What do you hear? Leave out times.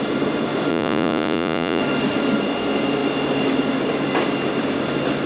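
A city tram running past close by.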